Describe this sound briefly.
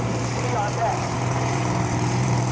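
Farm tractor engine pulling a weight-transfer sled under heavy load at a held-down crawl of about 3 mph, its note loud and steady for almost the whole pull.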